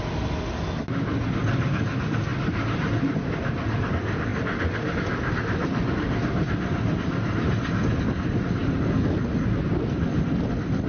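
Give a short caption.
Zillertalbahn narrow-gauge train noise.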